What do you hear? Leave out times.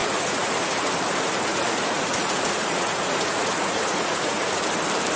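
Steady rain, an even hiss of many drops with no single taps standing out and no change in strength.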